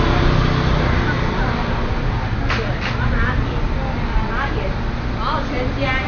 Walking through the market in a different way, Traffic Sound, Various shops sound
Sony PCM D50+ Soundman OKM II